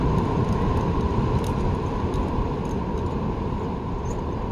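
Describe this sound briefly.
Wind on the microphone outdoors.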